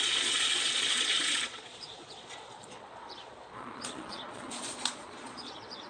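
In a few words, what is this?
water tap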